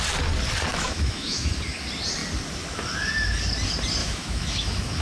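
Footsteps through thick undergrowth on a jungle path for about two seconds, then faint bird chirps and insects, with one short bird call about three seconds in.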